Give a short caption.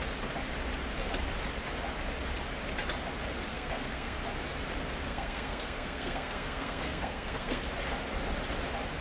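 Heavy rain falling steadily: a dense, even hiss with many individual drops ticking on a hard surface.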